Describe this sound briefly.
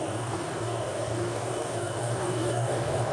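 Helicopter running nearby.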